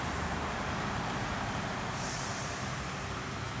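Heavy truck engine running steadily at low speed, over a constant wash of road traffic noise.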